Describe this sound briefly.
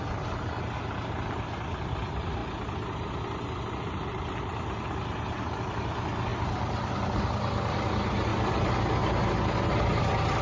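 The 1995 Hino Ranger dump truck's J08C inline-six diesel engine running steadily.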